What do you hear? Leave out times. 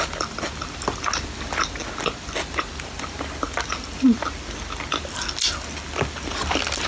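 Close-up chewing of a mouthful of double cheeseburger: soft, irregular wet clicks and smacks.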